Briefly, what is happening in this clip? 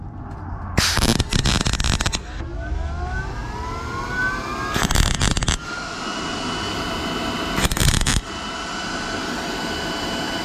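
MIG wire-feed welder laying short stitch welds on sheet steel.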